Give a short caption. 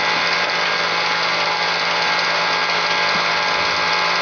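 Film projector running: a steady motor and fan whir with the even mechanical clatter of the film transport.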